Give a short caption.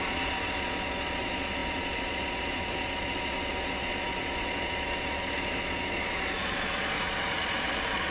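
Carpet-cleaning extractor's vacuum motor running steadily: a loud rush of air with a high whine over it.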